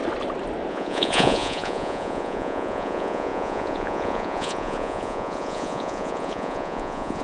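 River water rushing steadily, with a couple of brief faint clicks about a second in and near the middle.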